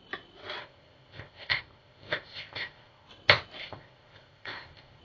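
Kitchen knife chopping soft bottled pears into chunks on a wooden chopping board: a run of irregular light knocks as the blade meets the board, the loudest about three and a half seconds in.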